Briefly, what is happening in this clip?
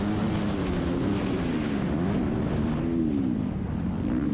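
Motocross bike's engine heard up close from on board while racing, revving up and dropping off again and again as the rider accelerates, shifts and rolls off around the dirt track.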